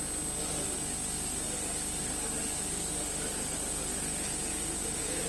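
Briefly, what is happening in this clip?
Steady low drone with a constant electrical hum: the background noise of a large hall.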